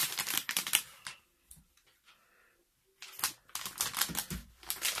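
Crinkling and rustling of a metallized anti-static bag with a sound card inside it, in two spells with a pause of nearly two seconds between them.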